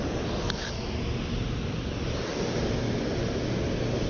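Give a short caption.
Steady low roar of water pouring over a dam spillway and churning below it, with a few faint clicks.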